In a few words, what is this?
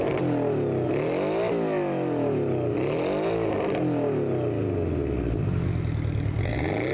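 car exhaust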